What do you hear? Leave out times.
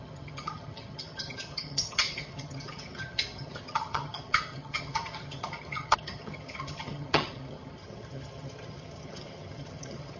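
Eggs beaten with long wooden chopsticks in a glass bowl: quick, irregular clicks and taps of the chopsticks against the glass, some with a short glassy ring.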